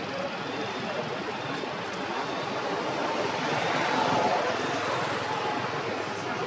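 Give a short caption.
Outdoor background noise.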